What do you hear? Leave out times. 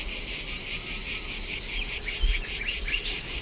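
Dense chorus of cicadas: a steady high-pitched buzz with a rapid pulsing texture that does not let up.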